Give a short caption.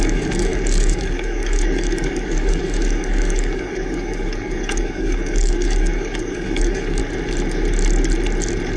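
Steady wind and road rumble on a camera mounted on a moving bicycle, with the tyres running over a rough asphalt shoulder.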